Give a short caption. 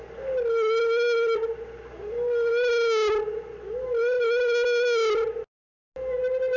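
Recorded humpback whale bubble-net feeding call played back loud.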